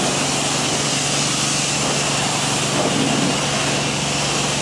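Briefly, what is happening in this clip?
Automatic gantry car wash at work: a steady rush of water spray and spinning brushes over a car, with a low motor hum underneath.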